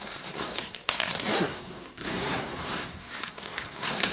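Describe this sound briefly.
Dry crushed soap pieces crunching and crackling as hands squeeze and rummage through a pile of them, coming in uneven surges.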